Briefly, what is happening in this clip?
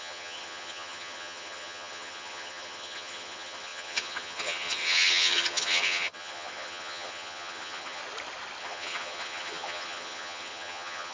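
Shallow river running over a stony bed at low water: a faint, steady rush.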